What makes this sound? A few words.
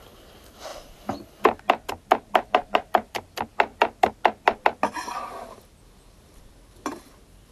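knife chopping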